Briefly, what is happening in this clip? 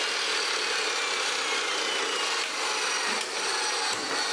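Hercules 14-inch abrasive metal chop saw cutting steel: a continuous grinding with whines that fall slowly in pitch as the wheel slows.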